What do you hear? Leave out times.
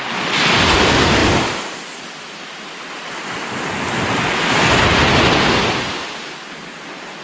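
Waves washing onto a pebble beach.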